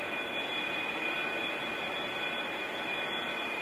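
Room air conditioner running: a steady whooshing hiss with two thin, high, steady whines over it.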